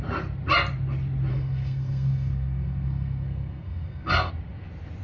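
A pet dog barking in short sharp yaps while playing with a cat: two quick barks near the start and one more about three and a half seconds in, over a low steady rumble.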